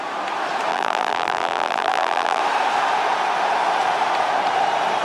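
Large arena crowd cheering and shouting together, a dense steady noise with no single voice standing out, swelling slightly in the first couple of seconds.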